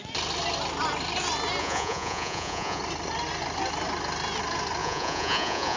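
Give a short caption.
Sonalika Tiger tractor's diesel engine running steadily, with a crowd of people talking over it.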